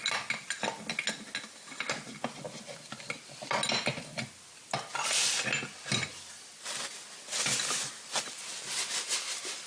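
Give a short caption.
Steel gears and shaft of an early Shovelhead four-speed gearbox clinking and clicking against each other and the transmission case as they are fitted in by hand.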